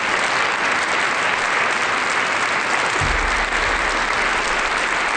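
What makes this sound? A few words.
applause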